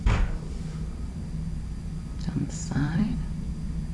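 A single sharp knock a fraction of a second in, then a short murmured vocal sound with some breathy hiss about two and a half seconds in, over a faint steady low hum.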